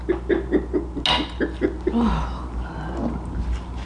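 Laughter in quick, even pulses of about five a second, with a single sharp, loud smack about a second in, then a softer voice sound falling in pitch.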